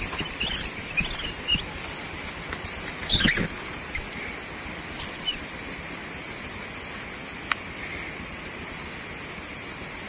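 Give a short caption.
A small commuter motorcycle riding slowly away over a rough, muddy dirt track.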